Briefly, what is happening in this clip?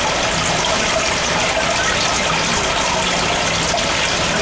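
Steady trickling and splashing of water in a home fish tank.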